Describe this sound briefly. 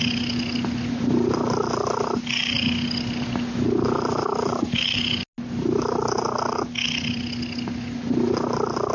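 Flame point Siamese cat purring faintly while being petted.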